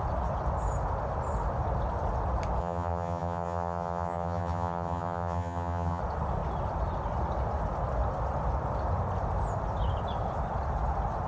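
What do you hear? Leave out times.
Steady outdoor ambience: a constant rushing noise with a low rumble underneath, and a few faint, short, high chirps from small birds.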